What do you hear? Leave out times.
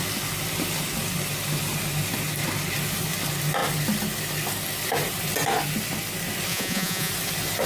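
Onion paste sizzling as it fries in oil in a non-stick pan, stirred and scraped with a spatula, with a few sharp clicks of the spatula against the pan.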